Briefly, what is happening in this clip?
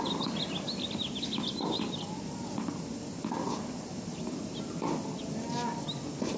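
Tennis rally.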